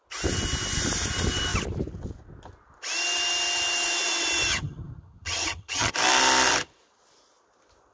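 Cordless drill driving screws into a wooden support strut: two steady runs of motor whine of a second and a half or so each, then three short bursts.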